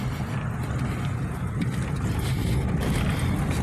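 Car's engine and tyre noise heard from inside the cabin while driving slowly: a steady low rumble.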